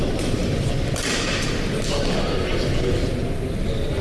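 A badminton racket strikes a shuttlecock once, about a second in, with a sharp crack that rings briefly in the gym hall. Voices murmur in the background throughout.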